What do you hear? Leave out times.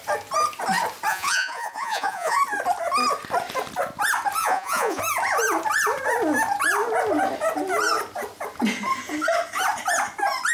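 A litter of young jämthund (Swedish elkhound) puppies whining and yelping together, a steady chorus of short, overlapping high squeals.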